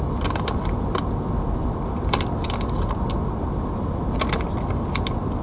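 An animal crunching dry pet food: sharp, irregular clicks of kibble breaking, in short clusters, over a steady low rumble and hiss.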